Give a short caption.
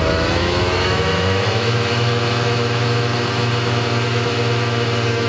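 Several Yamaha motocross bikes revving at the starting gate.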